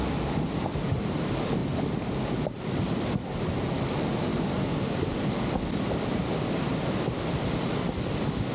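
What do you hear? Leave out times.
Steady roar of the Horseshoe Falls, Niagara's water pouring over the brink, with wind buffeting the microphone.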